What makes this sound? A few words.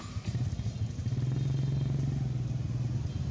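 engine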